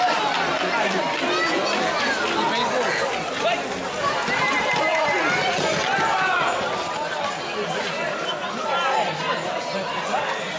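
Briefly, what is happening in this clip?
Several people's voices shouting and talking over one another.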